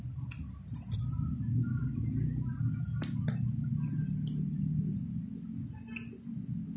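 A few light clinks and taps of small hard objects, about seven scattered sharp clicks, over a steady low background hum.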